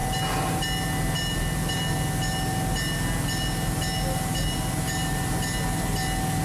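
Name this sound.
locomotive bell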